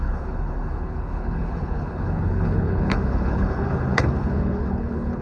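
Washing machine wash motor running after being switched on with the wash timer, a steady hum, with two sharp clicks a little past the middle.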